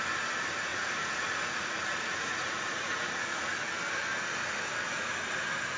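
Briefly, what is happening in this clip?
Mori Seiki MS-850G metal lathe running while machining a cast-iron chuck back plate.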